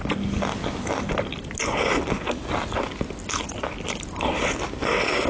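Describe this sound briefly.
Close-miked eating sounds: noodles and snow fungus being bitten and chewed, with many wet clicks and crunches.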